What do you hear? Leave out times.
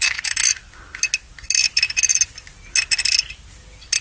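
SK 1/2-inch drive hand ratchet (42-470) clicking in about nine short bursts of rapid ticks as its head is turned by hand, the pawl running over the gear teeth. The teeth feel sound, with none broken.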